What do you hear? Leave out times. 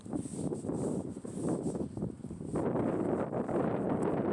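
Loud, rough noise on a phone microphone, buffeted by wind and rubbed by handling.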